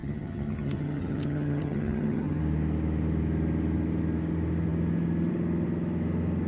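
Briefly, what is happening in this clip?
Car engine and tyre noise heard from inside the cabin while driving.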